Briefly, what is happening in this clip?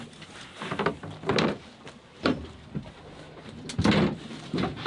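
Irregular knocks and thuds around a small boat's cabin and deck as people move about, about a dozen of them.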